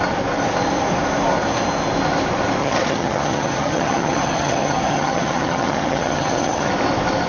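Steady running and road noise heard from inside a moving bus. Faint high-pitched squeaks and whines come and go, and a sharp click sounds about two and a half seconds in.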